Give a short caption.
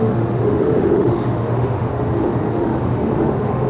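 Honeybees buzzing around an opened hive: a steady, wavering hum, with a few faint high bird chirps above it.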